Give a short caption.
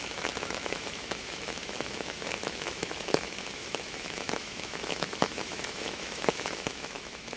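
Steady rain.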